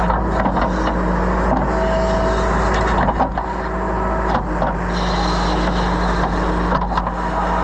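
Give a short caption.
Compact excavator's diesel engine running steadily while the bucket digs into clay soil, with several short scrapes and clunks of the bucket.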